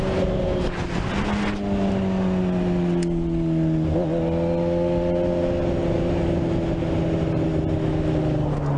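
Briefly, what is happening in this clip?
Sport motorcycle engine heard from the rider's seat.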